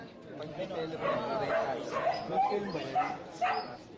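Indistinct voices of several people talking at a distance, in short overlapping bursts.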